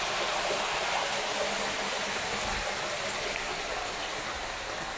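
Steady rush of running water from a shallow stream, slowly growing fainter.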